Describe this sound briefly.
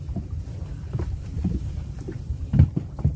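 Wind rumbling on the microphone over water sloshing around a person working in floodwater.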